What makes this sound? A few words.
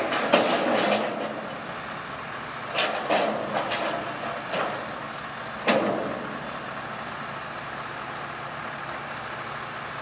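crane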